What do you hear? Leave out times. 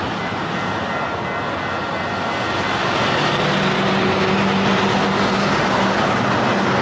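Steady engine rumble and road noise, growing gradually louder.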